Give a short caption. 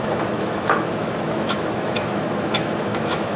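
Hand rasp (a cheese-grater file) scraping still-hardening body filler putty in short, steady rasping strokes.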